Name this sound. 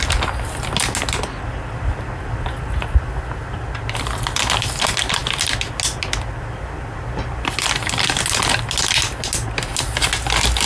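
plastic bag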